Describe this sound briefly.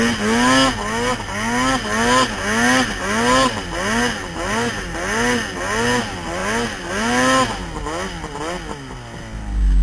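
2011 Polaris RMK Assault 800 snowmobile's two-stroke twin revving hard.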